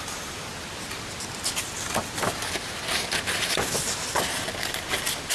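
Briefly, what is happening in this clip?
Paper rustling and soft clicks as a page of a hardcover picture book is handled and turned.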